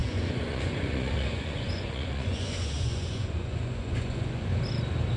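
Steady low rumble and hiss of wind on the microphone, with a faint short high chirp about every three seconds.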